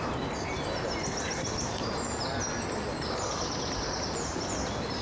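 Small birds singing in a run of chirps and fast trills over steady low background noise, with a single short knock just under one and a half seconds in.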